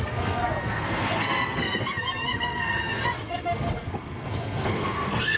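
Riders laughing and shrieking over the steady rumble of a moving amusement ride, with a sharp rising shriek about five seconds in.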